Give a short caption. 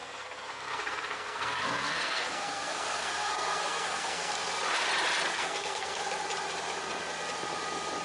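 Kubota ARN460 combine harvester's diesel engine and threshing machinery running while cutting lodged rice. The engine revs up early on, with two brief loud rushes of noise soon after.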